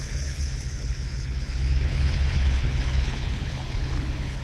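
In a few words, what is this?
outdoor ambience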